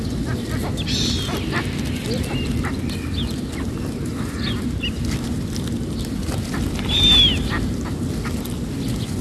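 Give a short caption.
Waterbirds calling.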